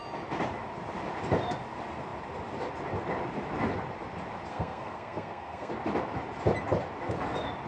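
Tobu Railway electric train running at speed, heard from inside the car: a steady running rumble with the wheels knocking now and then over rail joints.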